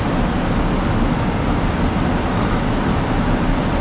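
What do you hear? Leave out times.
Steady rushing background noise, with a few faint crackles from a small wood fire.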